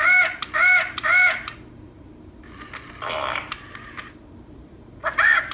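Squawkers McCaw robot parrot toy playing bird calls through its speaker: four short, arched calls about half a second apart, a rougher, noisier squawk about halfway through, then a fast run of chattering calls near the end.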